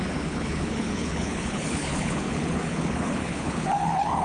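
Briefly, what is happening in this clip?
Scania R580 heavy-haul tractor's V8 diesel pulling steadily as it passes, with the many tyres of its multi-axle trailer rolling on wet road.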